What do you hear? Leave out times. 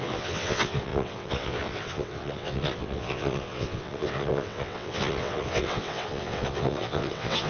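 Wind buffeting the microphone over water slapping and splashing against boat hulls, with scattered short knocks.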